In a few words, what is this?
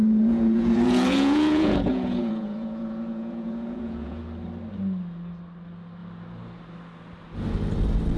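car engine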